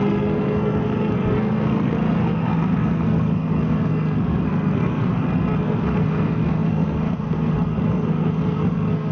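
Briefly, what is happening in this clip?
A 1971 Datsun 240Z's swapped-in 327 small-block Chevy V8, heard loud from inside the cabin while driving on a race track.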